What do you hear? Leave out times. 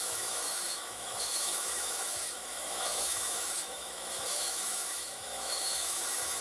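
Bench grinder running with a pitted, rusty steel handle held against its spinning wheel, a steady abrasive scrubbing as the rust is cleaned off.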